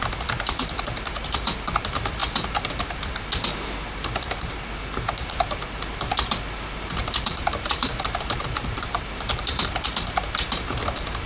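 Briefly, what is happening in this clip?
Fast touch-typing on a Logitech DiNovo Edge keyboard's low-profile keys, a rapid, irregular run of light key clicks at about 65 words per minute.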